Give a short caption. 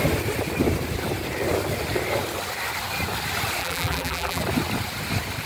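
Sea waves washing and splashing against concrete tetrapods on a seawall, with wind buffeting the microphone.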